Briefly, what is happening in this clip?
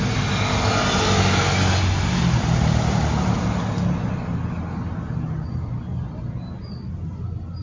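Road traffic passing on the street.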